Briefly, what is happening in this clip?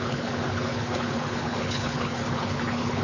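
Doughnuts and twisted kkwabaegi dough deep-frying in a large pan of hot oil, bubbling and sizzling steadily over a low hum.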